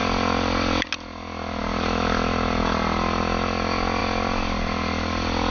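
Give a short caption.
Off-road dirt bike engine running, heard from on the bike, its revs rising and falling with the throttle over a rough trail.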